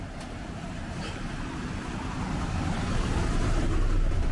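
A car driving past close by on a narrow street, its low rumble growing louder to a peak near the end and then easing a little.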